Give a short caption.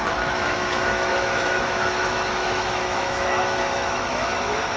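Steady drone of a distant engine, holding one pitch throughout.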